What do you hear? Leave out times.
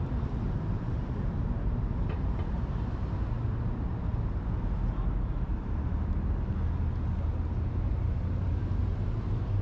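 City street traffic.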